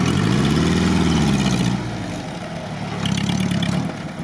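ZAZ-968M Zaporozhets's rear-mounted air-cooled V4 engine revving as the car crawls over frozen, rutted mud, heard from outside. The engine note rises and falls once in the first two seconds, then picks up again about three seconds in.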